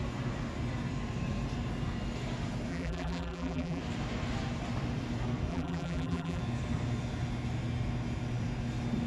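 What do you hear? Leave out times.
Steady low mechanical hum of a supermarket's background machinery, even in level throughout.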